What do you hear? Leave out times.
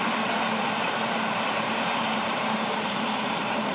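Claas Jaguar 970 self-propelled forage harvester chopping maize and blowing the silage into a trailer alongside, with the tractor engine running close by: a loud, steady machine noise.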